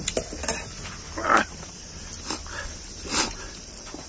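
A dog barks, twice loudest, about one and a half seconds in and again about three and a half seconds in, over soft eating sounds of hands working rice on steel plates.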